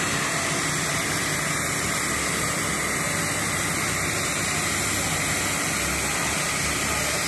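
TIG welding arc burning on the joint between a slip-on flange and a steel pipe: a steady loud hiss with a low hum under it and no break.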